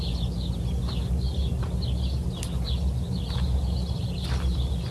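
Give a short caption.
Birds chirping in quick, irregular short calls over a steady low rumble, with a few faint clicks.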